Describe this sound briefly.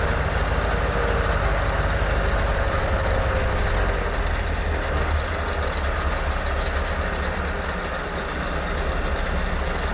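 Scania R520 truck's V8 diesel engine running as the truck moves slowly, heard from a camera mounted on the outside of the truck.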